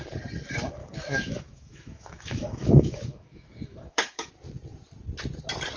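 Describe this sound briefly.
Scattered sharp clinks and taps of bricklaying, a steel trowel knocking against hollow clay bricks and mortar, with voices in the background.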